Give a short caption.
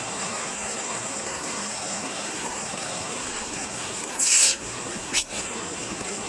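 Fast, shallow mountain stream rushing steadily over rocks.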